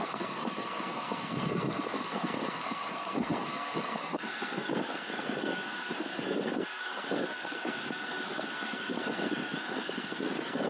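A steady machine hum, like a running fan, with a thin whine that jumps higher in pitch about halfway through, and irregular soft rustles and bumps of hands handling braided fishing line.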